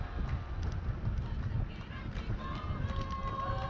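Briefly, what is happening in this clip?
Wind rushing over the microphone of a camera riding on a road bike at speed, with tyre noise on asphalt.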